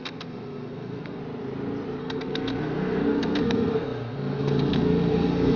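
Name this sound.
vehicle engine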